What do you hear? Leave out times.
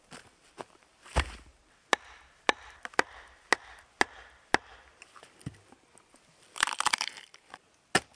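Hatchet splitting wood on a chopping stump.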